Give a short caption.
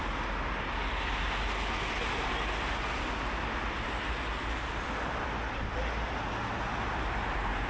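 Road traffic on a multi-lane city street: cars driving past, making a steady wash of tyre and engine noise with a deep rumble underneath.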